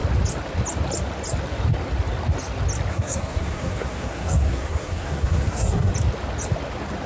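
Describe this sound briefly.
Sunbird calling with short, sharp, very high chirps, singly and in quick irregular runs, over the steady rush of a flowing stream.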